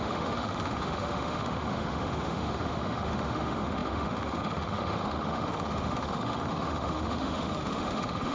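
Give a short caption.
Engines of motorised outrigger fishing boats running steadily under way, a continuous fast knocking drone with a steady hum.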